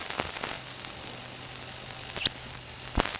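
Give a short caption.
Steady hiss of a camera microphone with several dull thumps of hands and bare feet landing on the ground during handstand moves.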